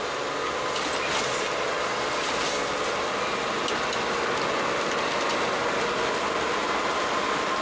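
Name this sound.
car interior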